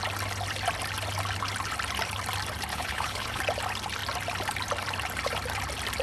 Paper Dome, 埔里鎮桃米里 - Flow sound
sound of the Flow
Zoom H2n MS+XY
24 March 2016, ~07:00